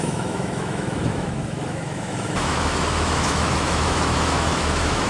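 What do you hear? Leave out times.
Steady motor engine noise.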